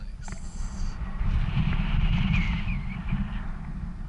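Wind buffeting an action camera's microphone as a rope jumper hangs swinging in his harness, the rush swelling louder in the middle. A short high-pitched squeal comes about half a second in.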